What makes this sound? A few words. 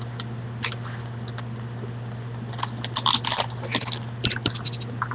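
Rubik's Cube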